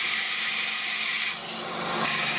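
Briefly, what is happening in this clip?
Woodworking power tools running: a bench belt sander flattening wood for a guitar neck, and a bandsaw cutting a wooden strip, with abrupt changes in the sound between cuts.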